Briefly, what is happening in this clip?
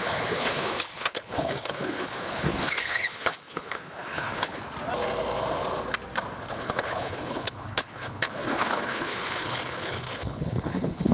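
Skateboards rolling on concrete, with repeated sharp pops and slaps of tails, decks and wheels hitting the ground as tricks are tried and landed.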